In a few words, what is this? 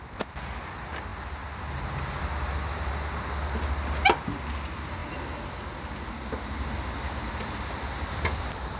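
plastic clips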